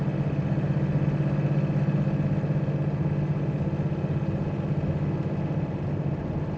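Steady low hum of a vehicle's engine and tyre noise heard from inside the cab while driving on a winter highway.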